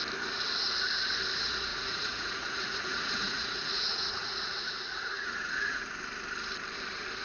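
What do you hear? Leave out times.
Go-kart engine running hard on track, heard from the kart itself, with a high whine over the engine note; the level swells and dips as the kart accelerates and slows through the corners.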